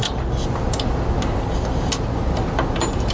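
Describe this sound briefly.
Scattered light clicks and metal clinks of flange bolts and small hardware being fitted into a UTV door's window track, over a steady low hum.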